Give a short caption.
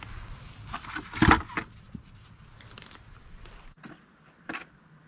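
Close handling noise as plastic water jugs and apples are set among dry brush and tree roots.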